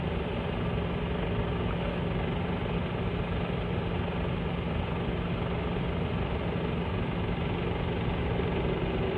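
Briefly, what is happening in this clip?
Steady drone of idling vehicle engines with a constant low hum, unchanging throughout.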